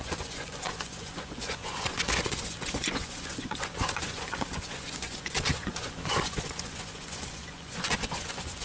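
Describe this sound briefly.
Torx screwdriver working the screws out of a Kalkhoff Impulse 2 ebike motor housing: irregular small clicks and taps of tool, screws and housing, with a handful of sharper knocks.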